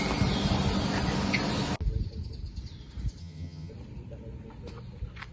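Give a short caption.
Small birds chirping now and then over outdoor background noise.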